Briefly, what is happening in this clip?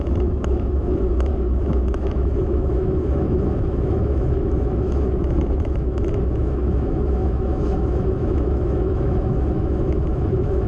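Steady, loud wind and road rush on the microphone of a camera travelling along an asphalt road.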